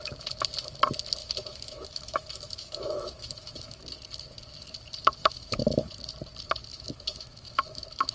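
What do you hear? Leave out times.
Underwater ambience heard through a camera's waterproof housing.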